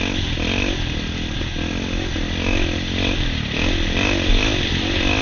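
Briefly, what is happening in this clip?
Dirt bike engine running under way on a gravel road, its pitch rising and falling again and again as the throttle is worked, with a low rumble underneath.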